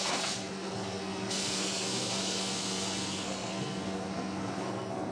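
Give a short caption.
Plastic vacuum forming machine running, with a steady hum under loud bursts of air hissing.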